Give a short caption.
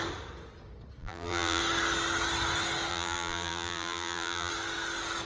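A few short spurts of spray.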